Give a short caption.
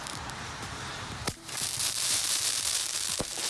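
Fogos Caruaru Estalada Luminosa 1.5-inch rockets bursting overhead: a dense crackling from the cracker trails, broken by five sharp bangs as the colour shells break.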